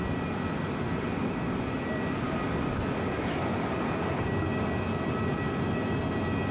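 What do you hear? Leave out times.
Steady jet engine noise across the airfield.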